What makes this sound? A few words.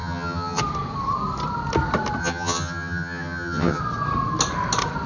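siren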